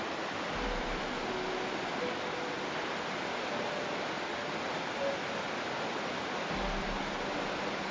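Fast mountain river rushing over rocks: a steady, even noise of white water.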